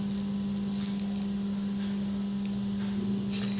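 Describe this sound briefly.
A steady low hum runs under faint rustles and light taps of stiff paper being handled.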